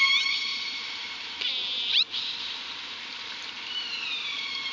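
Orca (killer whale) calls: high, pitched calls that glide down and level off, a quick rising pulsed call about two seconds in, and a long falling call near the end, over a steady hiss.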